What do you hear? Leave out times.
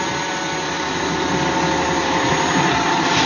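Heavy fire truck engine running steadily as the apparatus passes, with a few faint tones slowly falling in pitch.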